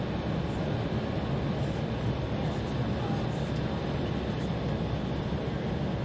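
Steady low rumble inside the cabin of an Embraer E-170-200 LR from its two GE CF34-8E5 turbofan engines running while the jet is barely moving on the runway.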